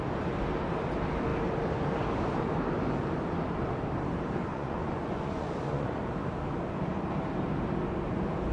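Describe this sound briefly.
Jet engines of an Airbus A320 on final approach to landing, a steady, even noise.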